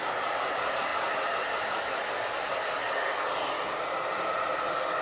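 Hair dryer running steadily, a constant rush of air with a faint steady whine, as it blows on a wet dog's fur.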